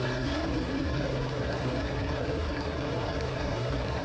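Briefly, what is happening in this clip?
Flatbed tow truck's diesel engine idling steadily with a low hum, with a few faint clicks and knocks.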